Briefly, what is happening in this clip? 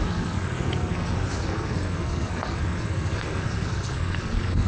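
Small birds chirping in short high notes over a steady low rumble.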